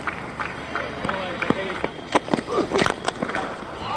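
Open-air cricket ground ambience with faint distant voices and a few sharp clap-like knocks, the loudest just after three seconds in.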